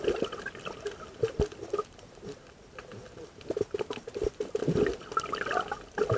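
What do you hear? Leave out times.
Muffled underwater clicking, knocking and light bubbling, heard through an action camera's waterproof housing, in three short clusters.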